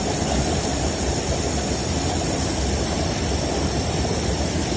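Steady rushing background noise with a faint steady high-pitched whine on top, and no distinct event.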